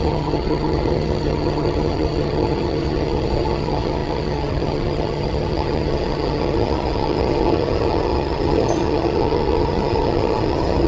Tambon Thong Chai, Amphoe Bang Saphan, Chang Wat Prachuap Khiri Khan, Thailand - Toilette im Zug nach Surathani
Rattling and resonances of the toilette pipe in the train from Bangkok to Surathani, with a few occasional horn blowings.